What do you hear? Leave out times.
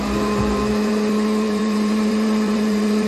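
Countertop blender motor running at a steady pitch, puréeing tomatoes, garlic and onion with water.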